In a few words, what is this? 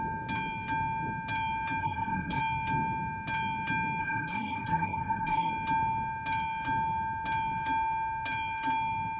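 crossing bell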